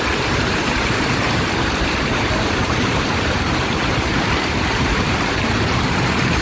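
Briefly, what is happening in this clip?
Shallow river water rushing over rocks and a small cascade, with wind buffeting the microphone.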